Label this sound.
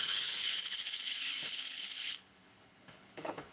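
power drill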